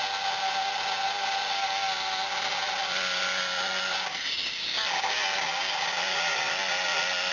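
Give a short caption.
Inline pneumatic wrench running on a bolt that it can't get moving.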